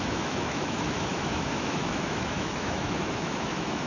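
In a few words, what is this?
river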